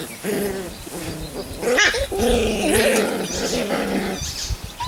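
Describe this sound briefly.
Young puppies, about 4½ weeks old, play-fighting: short high-pitched yips and whines at intervals, with scuffling in the grass early on. Birds chirp and trill in the background.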